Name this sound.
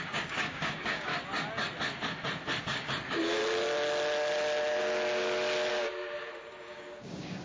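steam locomotive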